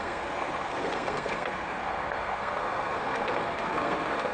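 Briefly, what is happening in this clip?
A heavy truck's diesel engine running steadily.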